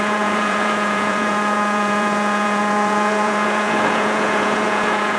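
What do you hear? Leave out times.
Multiplex EasyStar RC plane's electric motor and pusher propeller running at a steady pitch, heard from the camera on board.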